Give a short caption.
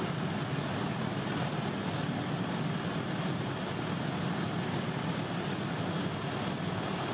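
Helicopter in flight heard from inside its cabin: the rotor and engine running loud and steady, with no change in pitch or level.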